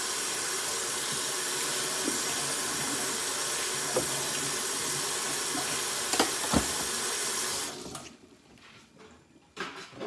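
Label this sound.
faucet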